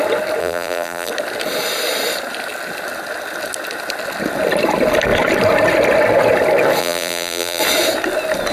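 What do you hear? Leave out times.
Scuba diver breathing through a regulator underwater.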